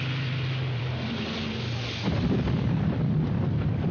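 Single-engine propeller plane passing overhead with a steady engine drone. Just after two seconds in, the drone gives way to a deep, continuous rumble of bombs exploding.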